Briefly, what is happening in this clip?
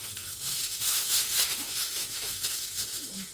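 Thin plastic bag crinkling and crackling in the hands as it is wrapped and tied around a young guava fruit on the branch.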